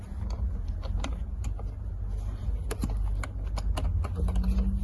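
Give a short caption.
Scattered sharp clicks, about fifteen at irregular intervals, with rubbing and handling noise, as a screw under the steering column is started and tightened.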